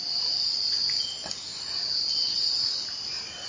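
Insects chirping: a high-pitched trill that comes in pulses of about a second with short gaps, over fainter, higher chirps repeating evenly.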